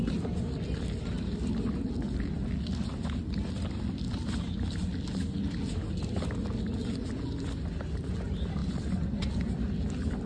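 Footsteps on bare granite rock while walking uphill, a few faint scuffs and taps over a steady low rumble.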